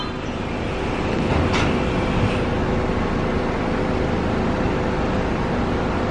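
R62A subway train rolling slowly along the platform at close range with a steady rumble and a faint steady hum. Wheel squeal fades out in the first half-second, and there is a brief sharp noise about one and a half seconds in.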